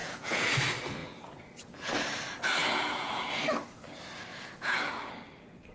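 A teenage boy crying, drawing several ragged, gasping breaths, each a rush about a second long.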